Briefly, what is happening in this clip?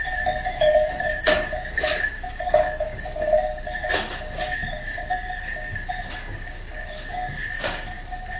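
A flock of Merino sheep and lambs moving and feeding in a barn pen, with a few sharp knocks. A steady high ringing tone runs underneath.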